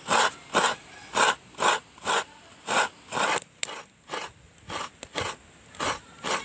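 Coconut being grated by hand: a steady rhythm of raspy scraping strokes, about two a second.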